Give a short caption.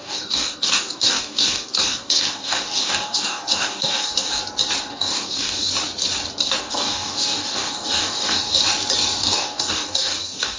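Cut dried seaweed stir-frying in hot oil in a stainless-steel wok, sizzling, while wooden chopsticks and a wooden utensil stir it, scraping and clicking against the metal many times.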